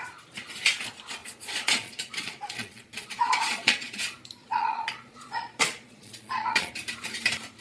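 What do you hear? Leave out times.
Small steel hydraulic-jack parts clinking against a metal tray and a brush scrubbing them in liquid, with a dog barking repeatedly in the background.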